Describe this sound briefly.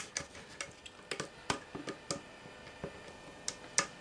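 Small irregular metallic clicks and scrapes of a hand tool working at the very tight slotted crown nut of a control knob on a metal avionics control panel.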